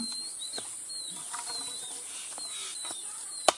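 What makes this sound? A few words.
chopping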